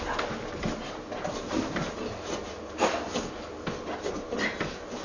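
A dog working a metal scent-detection board, with irregular short scrapes and knocks as its muzzle and body rub against the metal and glass and it sniffs at the holes.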